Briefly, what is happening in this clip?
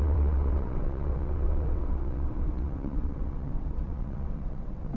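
Car cabin sound while driving in town: low engine and road rumble that swells and eases as the car speeds up and slows, with a few faint light clicks.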